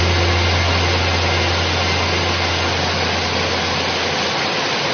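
Steady rush of water pouring over a concrete weir, with a low steady hum that fades out about four seconds in.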